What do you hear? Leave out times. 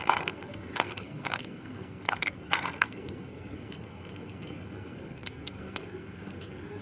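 Slate pencil sticks clicking and clattering against each other and the plastic tub as hands stir and sift through them, in irregular handfuls with a few longer spells of dense rattling.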